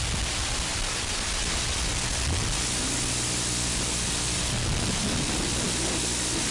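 Loud, steady hiss and static from the analog FPV video link's audio channel, as recorded by the goggles' DVR. A low buzzing hum runs underneath and rises and falls in pitch a few times.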